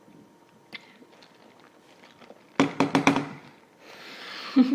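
Muffled vocal sounds from a boy with a mouthful of six sour candies, reacting to the sourness: a quick run of strained, pitched bursts about three seconds in, then a hissing breath and a short grunt near the end.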